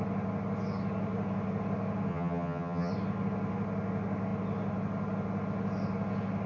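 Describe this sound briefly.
Diesel engine of a DAF refuse collection truck running steadily, heard as a low even hum.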